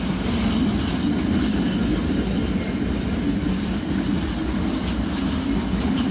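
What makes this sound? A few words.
freight train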